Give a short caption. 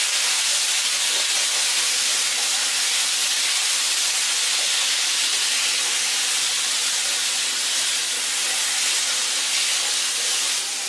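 Oil sizzling in a frying pan with sliced red onion.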